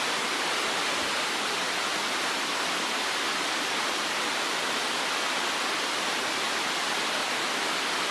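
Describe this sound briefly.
Constant white noise used as a baby sleep aid: an even, steady hiss that does not change.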